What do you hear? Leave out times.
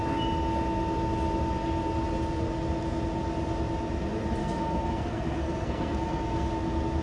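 SMRT C151 metro train running along the line at steady speed: a continuous low rumble with two steady humming tones.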